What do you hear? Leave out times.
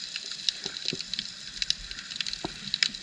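Underwater ambience heard through a submerged action camera's housing: a steady hiss with constant irregular crackling clicks and occasional soft low knocks.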